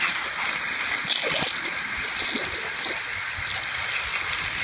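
A jet of water from a hose hissing steadily as it sprays across grass, with a few louder splashes as a bullmastiff bites and laps at the stream, the biggest about one and a half seconds in.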